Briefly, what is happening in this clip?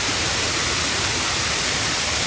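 Small waterfall pouring over a rock ledge and splashing into the pool below: a steady, unbroken sound of falling water.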